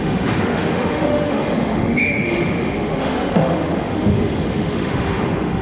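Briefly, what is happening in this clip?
Ice hockey game play.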